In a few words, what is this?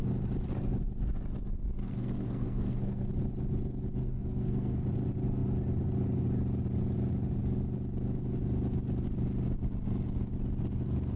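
race car engine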